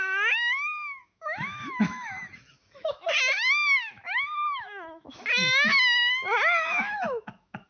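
A baby girl squealing and cooing happily in about four long, high-pitched calls. Each call rises and falls in pitch, with short gaps between them.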